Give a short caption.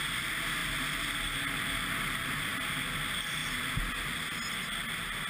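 Ski-Doo MXZ 600 X-RS snowmobile running under way.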